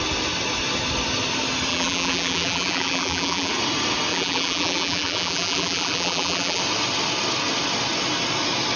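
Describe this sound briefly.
Large band sawmill running steadily as its blade saws through a big teak log.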